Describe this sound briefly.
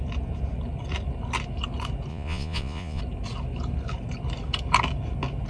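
Close-up chewing of a crunchy deep-fried taco: a run of small, irregular crisp crunches and mouth clicks.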